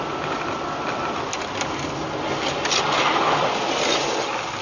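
Steady tyre and road noise of a car driving on a rain-soaked road, heard from inside the car, with a few sharp ticks about one and a half and three seconds in.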